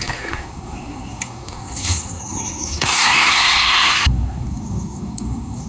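A survival match struck with a sharp crack, then flaring with a loud hiss for about a second.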